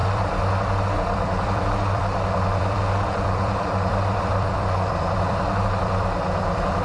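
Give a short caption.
Multirotor drone's motors and propellers humming steadily, heard from the camera on board the drone: a constant low hum with an even rushing hiss over it.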